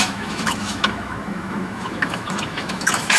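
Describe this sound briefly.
Paper bag and food wrappers rustling and crinkling as someone rummages through a fast-food bag.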